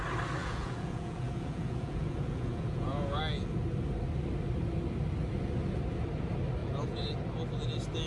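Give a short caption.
Automatic car wash machinery heard from inside the truck's cab.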